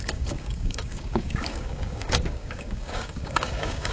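Wind rumbling on the microphone over water lapping against a small outrigger boat, with scattered light knocks and clicks.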